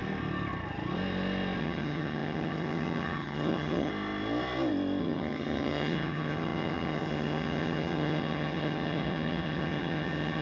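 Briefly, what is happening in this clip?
Stomp pit bike's YX 160cc single-cylinder four-stroke engine running under way, its note rising and falling with the throttle several times.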